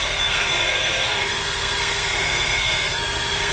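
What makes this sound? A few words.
wood lathe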